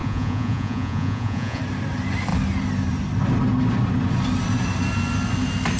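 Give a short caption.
Steady low machinery hum.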